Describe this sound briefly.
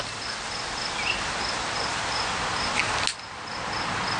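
Spyderco Delica 4 lockback folding knife worked one-handed: sharp clicks of the blade snapping open and shut.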